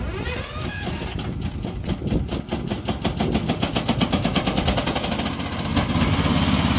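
Petrol engine of a tracked remote-control mower started from its control panel, firing unevenly at first, then picking up speed and settling into steady running about five and a half seconds in.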